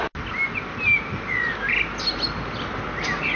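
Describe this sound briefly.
Small birds chirping again and again over a steady low hum.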